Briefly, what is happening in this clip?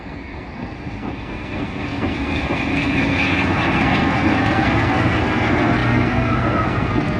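A freight train's covered hopper cars roll past, their steel wheels clattering and rumbling on the rails.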